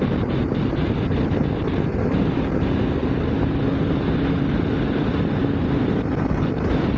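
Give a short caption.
KTM 890 Adventure R parallel-twin running at a steady cruising speed, heard under steady wind noise on the rider's microphone.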